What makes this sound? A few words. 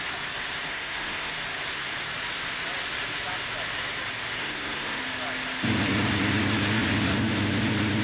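steam locomotive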